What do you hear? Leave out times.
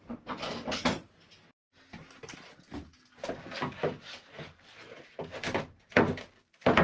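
Repeated wooden knocks and thuds as a long steam-bent frame is worked and pushed into place against the boat's wooden hull frames, coming in irregular runs with short pauses.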